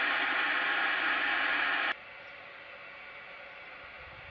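Superstar SS-3900 Black CB radio hissing with static through its speaker, an open channel with no station on it. The hiss cuts off suddenly about two seconds in, leaving only a much quieter steady hiss.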